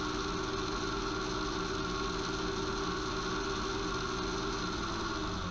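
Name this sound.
electric motor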